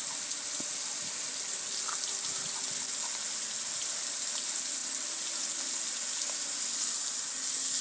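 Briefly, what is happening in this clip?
Steady hiss of water sprayed from a hose, splashing over the metal lid and panel of a gas grill.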